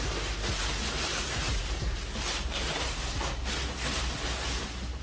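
Clear plastic wrapping crinkling and rustling in uneven handfuls as it is pulled and peeled off a scooter.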